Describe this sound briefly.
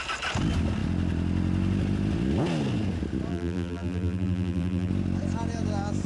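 A 2013 Honda CBR1000RR's inline-four engine breathing through an aftermarket muffler is started.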